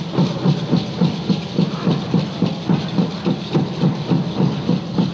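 Drums playing a steady, even beat of low strokes, about three a second, accompanying Afro-Haitian dance.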